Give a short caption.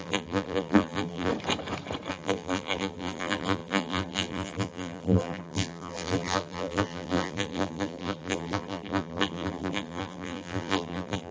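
Close-miked eating: steady chewing and crunching of food, a dense run of small clicks and crackles, with a few sharper crunches now and then.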